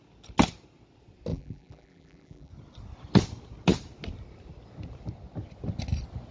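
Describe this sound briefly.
A roofer moving about on an asphalt shingle roof: sharp knocks and clacks of footsteps and handling, with tools rattling in a tool belt. About seven sharp knocks, some in quick pairs, over a low steady rumble.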